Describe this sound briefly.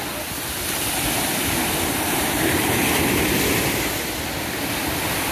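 Small sea waves breaking and washing up a sandy beach.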